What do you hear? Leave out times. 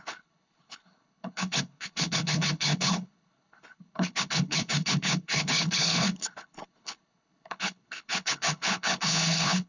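Makita 18 V cordless drill drilling into a wooden gunstock, its motor whining in long runs and in many short trigger pulses.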